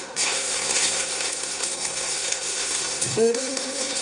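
Stick-welding arc crackling and sizzling steadily as a 7018 rod burns on a DEKOPRO 110-volt stick welder set to about 111 amps; the arc goes out for a moment just after the start and is struck again. Near the end a man's voice holds a sung note over it.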